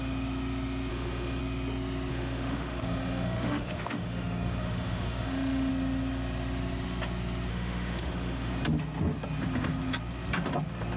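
Small tracked excavator running steadily, its hydraulics whining as the bucket digs a trench. From about eight seconds in come scrapes and knocks of the bucket against stones and soil.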